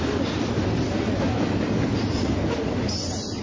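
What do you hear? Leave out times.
Double-stack intermodal container freight train passing close by at speed: a loud, steady rumble of its cars and wheels running on the rails.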